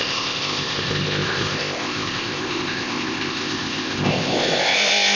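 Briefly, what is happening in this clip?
Blitz 501 two-stroke chainsaw idling with its throttle blipped.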